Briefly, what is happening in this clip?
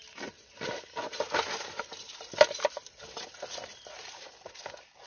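Freshwater mussel shells clicking and clattering against each other and a metal pot as they are handled by hand.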